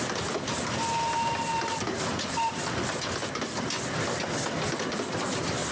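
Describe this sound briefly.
15-inch gauge miniature steam locomotive running with its train, heard from the leading carriage: a fast, even rhythmic beat over a steady rush of running and rail noise.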